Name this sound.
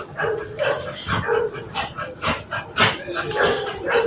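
dog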